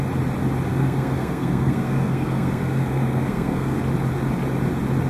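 Steady low hum over a faint even hiss: room tone, with no distinct events.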